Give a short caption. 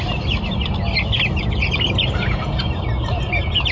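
A flock of young broiler chicks peeping and chirping continuously, many short overlapping calls, over a low steady rumble.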